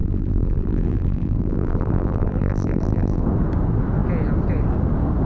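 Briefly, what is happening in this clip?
Wind rushing over the microphone of an action camera in flight under a tandem paraglider: a loud, steady low rumble.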